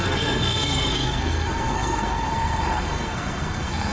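Road traffic passing: engines of auto-rickshaws, a small truck and motorbikes going by.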